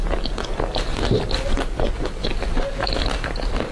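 A person biting into and chewing a chocolate-coated cake, close-miked: a quick, irregular run of crisp crunching clicks.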